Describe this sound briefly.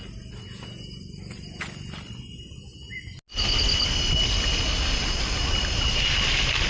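Insects shrilling in several steady high tones, with a few faint taps.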